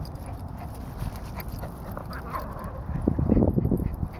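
Small dog whimpering faintly, over steady low wind rumble on the microphone and footsteps in sand, with a louder scuffling stretch about three seconds in.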